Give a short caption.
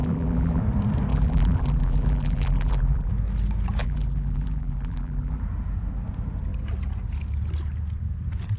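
Water sloshing in a plastic bag and the bag crinkling in the hands as fish and water are packed into it, with scattered sharp crackles. A steady low rumble of wind on the microphone runs underneath.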